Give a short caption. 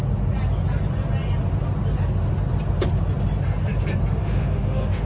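Electric train running through a long rock tunnel, heard from the driver's cab: a steady low rumble of wheels on rail with scattered faint clicks.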